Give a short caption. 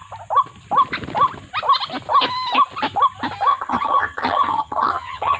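White-breasted waterhens calling.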